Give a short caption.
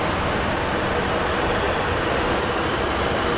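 Steady rush of ventilation air and equipment fans in a parked Boeing 767-300F's cockpit.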